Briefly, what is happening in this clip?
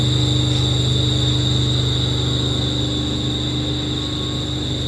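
Electric-motor-driven HSCF pump running steadily at commissioning: a loud constant low hum with a steady high-pitched whine over it.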